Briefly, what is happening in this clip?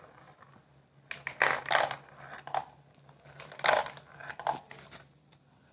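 Glass marbles rolling and clattering through a plastic marble-run track, clicking against the tubes and funnel bowls in irregular bursts of clacks.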